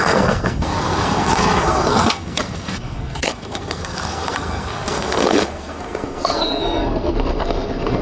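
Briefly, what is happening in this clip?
Skateboard on stone and concrete: wheels rolling, trucks grinding along a stone ledge, and a series of sharp cracks from tail pops and landings.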